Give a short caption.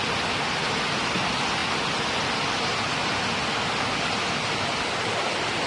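Steady, even rushing noise throughout, with a few faint soft knocks.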